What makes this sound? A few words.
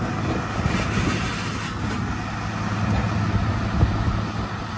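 excavator engine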